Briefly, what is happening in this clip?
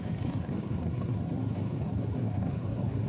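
Steady running noise of the Matarmaja passenger train heard from a coach window as it moves along the tracks: a continuous low rumble of wheels and engine.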